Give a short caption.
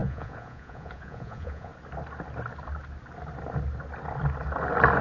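Kayak paddle blades dipping and pulling through calm sea water in irregular strokes, with water splashing and lapping at the sit-on-top kayak's hull.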